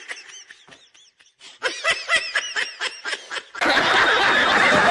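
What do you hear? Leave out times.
A man laughing in quick snickering bursts.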